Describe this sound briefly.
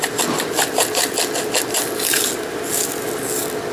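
A small glass spice shaker shaken over a bowl of raw ground turkey.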